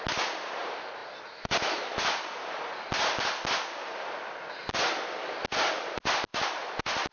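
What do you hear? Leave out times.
A string of loud, irregular bangs from staged battle pyrotechnics, several coming in quick clusters.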